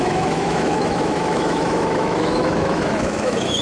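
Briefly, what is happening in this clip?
Go-kart engine running under throttle.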